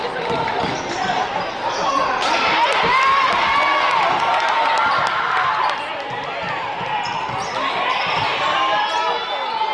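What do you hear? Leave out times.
A basketball dribbled on a hardwood gym floor, with sneakers squeaking during game play and voices from the players and crowd in the hall.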